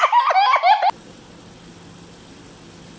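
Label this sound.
laughter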